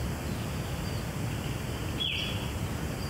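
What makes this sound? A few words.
bird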